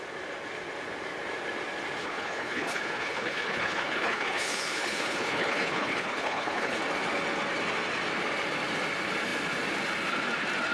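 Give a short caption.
MLW FPA-4 diesel locomotives rolling by, their engines running and their wheels squealing on the rails with a steady high tone.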